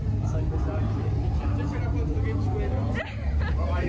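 Heavy low rumble under indistinct background chatter. The sound changes abruptly at the start and again about three seconds in.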